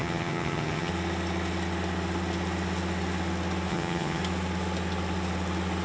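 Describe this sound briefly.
John Deere 1025R sub-compact tractor's three-cylinder diesel engine running steadily at a constant speed, with a deep, even hum.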